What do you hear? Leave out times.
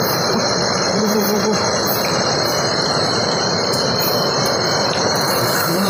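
Chorus of night insects, a steady high-pitched trilling in several tones.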